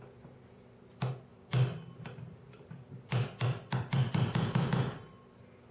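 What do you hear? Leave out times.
Hammer tapping the handle of a flat-bladed screwdriver whose blade is set under the black end cap of a SureShade actuator tube, working the cap off. A few spaced taps.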